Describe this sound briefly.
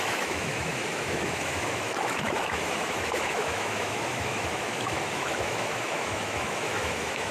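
Shallow stream running over rocks in a steady rush.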